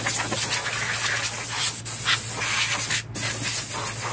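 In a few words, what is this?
compressed air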